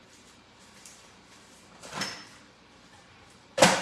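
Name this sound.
microwave door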